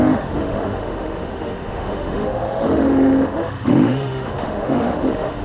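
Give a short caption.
KTM dirt bike engine revving hard and easing off again and again as it is ridden round a motocross track, its pitch rising and falling with the throttle, heard close up from a handlebar-mounted camera.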